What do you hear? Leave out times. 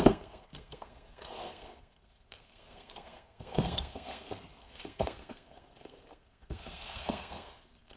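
Cardboard boxes being opened and packaging handled: flaps scraping and sliding, rustling swishes and scattered knocks and clicks.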